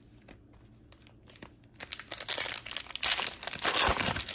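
Trading cards being slid through a hand-held stack: a run of dry scraping and rustling strokes that starts about one and a half seconds in.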